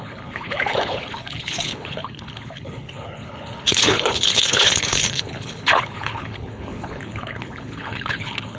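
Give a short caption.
Water sloshing and splashing against a wooden dugout canoe as it is paddled and worked among poles, in irregular bursts.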